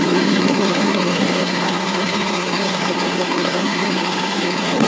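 The last electric piano chord dies away in the first second or so, leaving a steady electrical mains hum. A single sharp click sounds near the end.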